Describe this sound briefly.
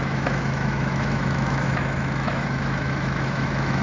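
Concrete mixer's small engine running steadily.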